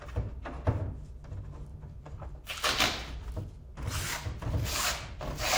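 Blue protective plastic film being peeled off a twin-wall polycarbonate panel, crackling in four short pulls in the second half. Before that come a couple of faint knocks as the panel is set down on the table.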